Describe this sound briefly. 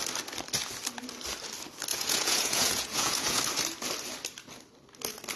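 Crinkly wrapping being handled.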